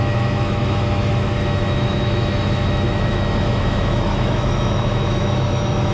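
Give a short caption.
Helicopter engine and rotor running steadily in flight, a constant low drone with a steady high whine over it.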